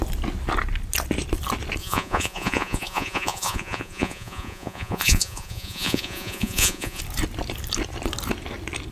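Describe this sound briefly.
A person chewing and biting meat right up against a microphone: irregular wet mouth clicks and smacks.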